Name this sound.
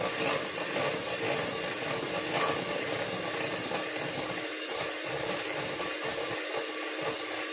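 hand mixer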